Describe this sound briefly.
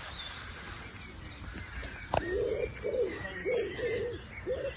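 Birds outdoors: faint high chirping.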